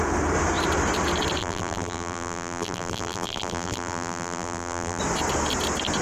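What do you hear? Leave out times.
Camera lens mechanism ticking in short bursts of rapid clicks, about four bursts, over a steady hiss.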